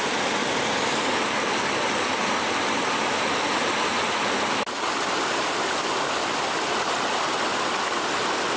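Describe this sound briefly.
Stream water rushing over rocks and spilling down a small cascade, a steady white-water noise.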